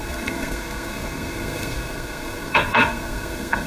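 Water poured from a drinking glass into a silicone steam case, with faint trickling and dripping. A few sharp glass knocks follow, the loudest about three seconds in.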